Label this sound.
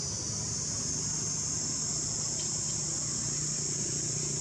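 cicadas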